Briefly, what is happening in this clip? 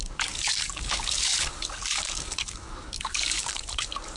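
A hand splashing and rinsing in shallow lake water.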